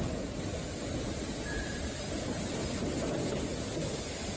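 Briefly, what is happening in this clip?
Merseyrail electric train moving along an underground station platform.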